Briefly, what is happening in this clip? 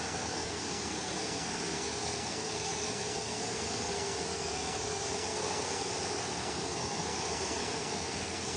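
Small motors of several bumper boats running steadily together, with the water churning around them.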